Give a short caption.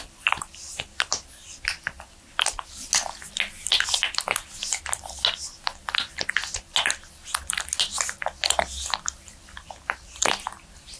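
Oiled hands massaging a mannequin's face, close to the microphone: an irregular stream of short wet clicks and squelches as fingers press, slide and lift off the slick skin.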